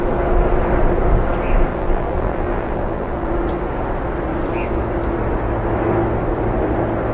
Glorieta, NM, so called USA - GLORIETA summer evening 3